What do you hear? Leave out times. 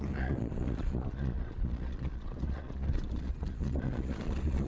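Wind buffeting the microphone over the rumble and rattle of a mountain bike rolling down a dirt singletrack trail, with small clicks and knocks as the tyres run over roots and rocks.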